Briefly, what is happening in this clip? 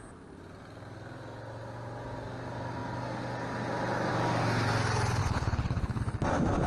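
A motorcycle engine approaching and growing steadily louder, pulsing as it nears.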